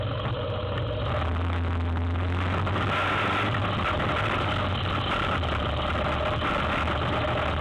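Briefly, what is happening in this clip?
2003 Yamaha Big Bear 400 ATV's single-cylinder four-stroke engine running loud and steady while riding slowly over an off-road trail.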